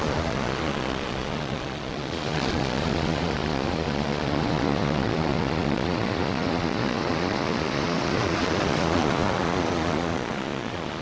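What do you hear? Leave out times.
Loud ocean surf.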